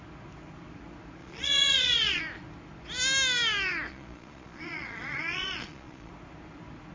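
Young kitten meowing three times as its head is petted: two loud meows about a second and a half apart, then a softer, wavering one.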